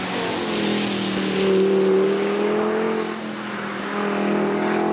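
Audi RS 3's turbocharged five-cylinder engine accelerating hard, its note rising, dropping at a gear change about two and a half seconds in, then rising again.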